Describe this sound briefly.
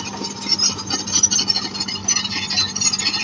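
Komatsu D155A crawler bulldozer working, its steel tracks clattering, clinking and squealing over a steady diesel engine hum.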